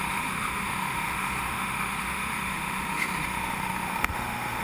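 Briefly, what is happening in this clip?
Go-kart engine running steadily under way, its pitch rising and falling a little as the kart goes through the corners and onto the straight. A few short low thumps break in here and there.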